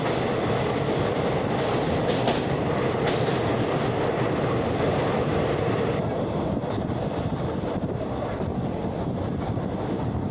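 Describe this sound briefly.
Passenger train running at speed, heard from the open window of a coach: a steady rush of wheel and rail noise with wind, and a clickety-clack of wheels over rail joints.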